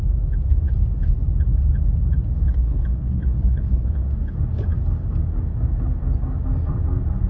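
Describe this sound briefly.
Car driving with a heavy low rumble.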